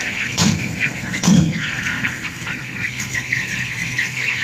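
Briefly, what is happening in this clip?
A large flock of broiler chickens calling all at once in a dense, constant chatter of short cheeps and clucks.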